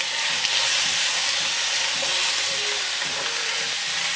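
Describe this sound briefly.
Ground chicken and chopped garlic sizzling in hot oil in a pan as they are stirred with a silicone spoon, the meat starting to brown: a steady frying hiss.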